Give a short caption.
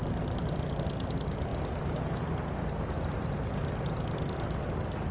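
A steady, low mechanical rumble like a running engine, unchanging throughout.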